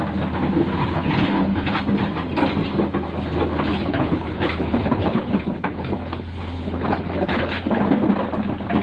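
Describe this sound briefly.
Hitachi hydraulic excavator's diesel engine running steadily while its steel bucket digs into a pile of river stones, the rocks clattering and knocking against each other and the bucket.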